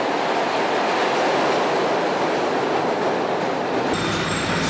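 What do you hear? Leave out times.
SEPTA Broad Street Line subway train running through the station with a steady, loud rush of wheels on rails.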